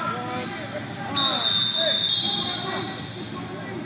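A high, steady whistle blast starts suddenly about one and a half seconds in and lasts about a second and a half, dipping slightly in pitch partway. It sounds over the murmur of many voices in a large hall.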